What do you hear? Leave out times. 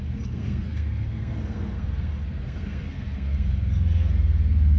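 Freight train of tank cars rolling past with a steady low rumble and wheel clatter.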